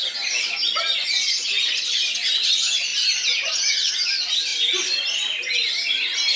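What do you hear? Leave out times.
Caged songbirds, oriental magpie-robins (kacer) among them, singing at once in a dense, unbroken chorus of rapid whistles, trills and chirps, high-pitched and without pause.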